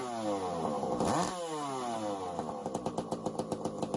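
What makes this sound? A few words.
chainsaw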